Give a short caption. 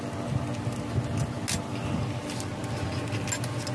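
Scattered metallic clinks and knocks of a heavy 24V starter motor being worked on with hand tools: a driver on its housing screws and metal parts handled.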